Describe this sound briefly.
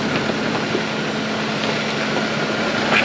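Jeep Wrangler's engine running steadily at low revs as it crawls over rocks, a constant hum. A few short, sharp knocks sound over it.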